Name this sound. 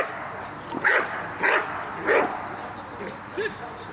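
dog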